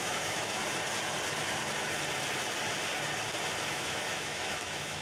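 Homemade iron oxide and aluminium powder thermite burning in a tin can, giving a steady, loud hiss as it throws off sparks; the hiss slowly weakens toward the end as the burn dies down.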